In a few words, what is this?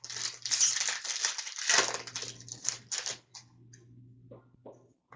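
card pack wrapper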